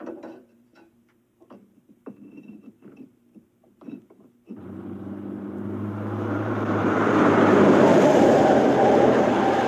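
Crinkling of a paper bag and small knocks against brick as it is pushed into a fireplace. About four and a half seconds in, a car's engine and tyres come in, swell to their loudest a few seconds later and begin to fade as it passes.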